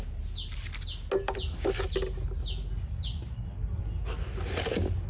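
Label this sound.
knife chopping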